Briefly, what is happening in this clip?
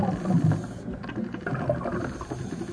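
Underwater sound: a scuba diver's exhaled regulator bubbles rushing up in two bursts, over a low rumble with scattered clicks.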